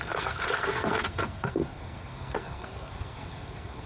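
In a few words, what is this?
stirring slip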